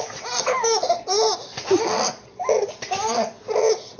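Baby laughing in repeated high-pitched bursts, with short breathy gasps between them.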